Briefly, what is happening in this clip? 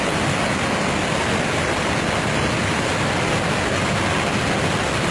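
Steady rushing noise of heavy rain and a muddy flash-flood torrent pouring down a hillside.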